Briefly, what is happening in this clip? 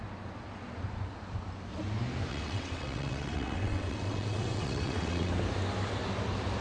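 Street traffic passing in a steady stream.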